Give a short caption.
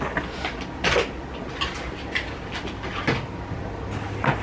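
Handling of packaged toiletries.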